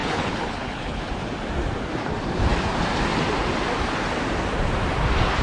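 Small Mediterranean waves breaking and washing up on a sandy shore, with wind buffeting the microphone in low rumbling gusts about two and a half seconds in and again near the end.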